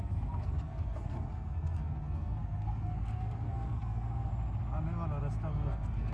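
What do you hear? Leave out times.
Jeep engine running steadily under load on a rough dirt track, heard from inside the open cab, with a constant low rumble and frequent small rattles.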